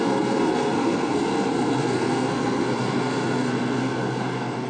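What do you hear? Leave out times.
Claas combine harvester running as it cuts wheat: a steady drone of engine and threshing machinery.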